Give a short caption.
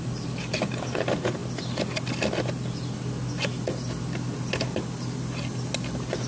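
Scattered light clicks and taps from a soldering iron's tip working against the plastic of a kayak hatch cover as it melts the plastic to reinforce a repair, over a faint steady low hum.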